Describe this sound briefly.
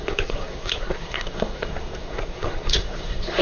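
Close-up biting and chewing of braised ox knee, the soft gelatinous beef knee cartilage and tendon, with many small irregular mouth clicks.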